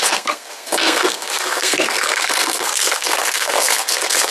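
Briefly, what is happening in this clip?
Product packaging being unpacked: a cardboard box handled with a few light knocks.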